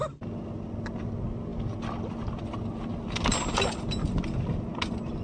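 A steady low engine hum, like a motor idling, with a few scattered clicks and a louder cluster of knocks a little before four seconds.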